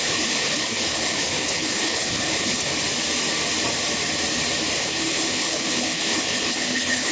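Large horizontal band sawmill running steadily, its blade sawing through a babul log on the rail carriage: an even, unbroken hiss with a low hum underneath.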